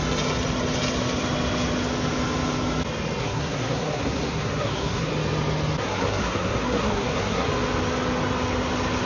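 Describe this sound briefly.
Claas Trion 740 combine harvester running while harvesting corn: a loud, steady engine drone and machinery hum, its tone shifting a couple of times.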